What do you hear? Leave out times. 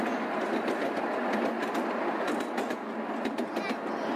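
A miniature park train's ride car rolling along: a steady running rumble and rattle.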